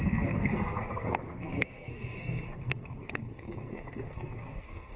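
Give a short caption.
A scuba diver breathing through a regulator, heard underwater.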